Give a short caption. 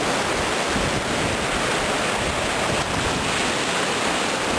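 Whitewater rapids rushing steadily around a cataraft riding through them, heard from on board.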